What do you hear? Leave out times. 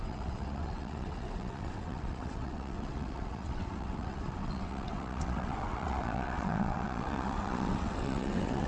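City street traffic: a road vehicle passing close by.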